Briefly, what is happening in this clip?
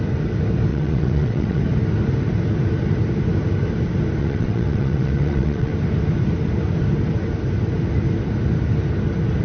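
Steady, loud low engine drone that holds unchanged throughout.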